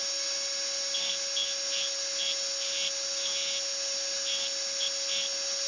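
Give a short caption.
Power engraving machine running steadily with a constant hum and high whine, while its handpiece cuts into the coin's metal in repeated spurts of rapid ticking that start and stop throughout.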